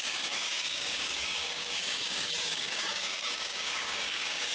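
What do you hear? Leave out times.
Steady hiss with a few faint clicks and taps of a small screwdriver and metal model-locomotive motor parts being handled and fitted together by hand.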